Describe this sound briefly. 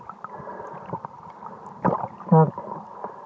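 Muffled underwater sound through a waterproof phone case: water rushing and sloshing against the case.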